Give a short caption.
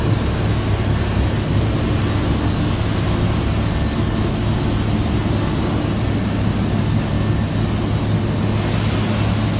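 Industrial tunnel washer line running under test, giving a loud, steady machine hum with a strong low drone.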